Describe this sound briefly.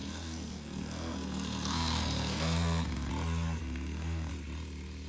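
Small dirt bike engine running as a child rides it around, its pitch rising and falling with the throttle.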